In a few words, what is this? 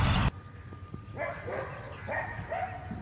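ambient noise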